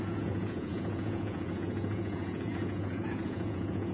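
Videocon V-NA-51 washing machine running its wash with water in the tub: a steady motor hum with water churning. The machine is washing again after a rat-chewed wire was rejoined.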